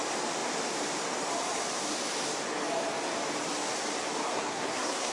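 Subway train running out of the station platform: a loud, steady rushing noise.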